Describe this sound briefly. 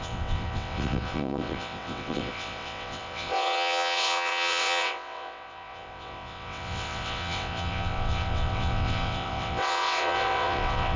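Diesel freight locomotive's Nathan K3LA multi-chime air horn sounding for the grade crossing: a long blast, a short one.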